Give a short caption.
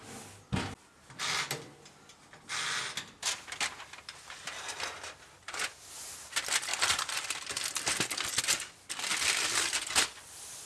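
Aluminium foil crinkling and rustling in repeated bursts as a sheet is torn from the roll and pressed down over a disposable foil baking tray.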